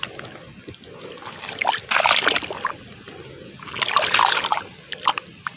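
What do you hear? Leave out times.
Hands digging and scooping in shallow muddy water at a bank, opening up an eel's burrow: irregular sloshes and splashes in several bursts.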